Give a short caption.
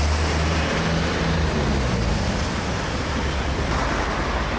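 City trams passing on street track amid traffic: a steady running rumble of wheels on rail with a whine that rises and falls in pitch as they pull by.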